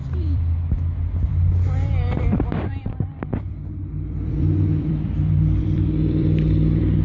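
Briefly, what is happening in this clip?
Steady low outdoor rumble.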